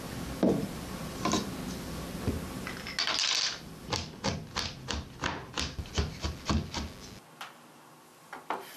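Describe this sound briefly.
Kitchen knife chopping chocolate on a wooden cutting board.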